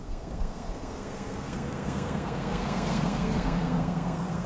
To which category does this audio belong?
Soundscapes > Nature